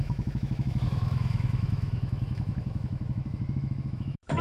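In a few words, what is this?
motorcycle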